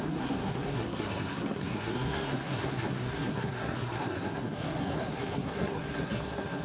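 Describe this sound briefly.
Fiat 640 tractor's four-cylinder diesel engine working hard under load, its revs rising and falling again and again as the tractor struggles through deep mud.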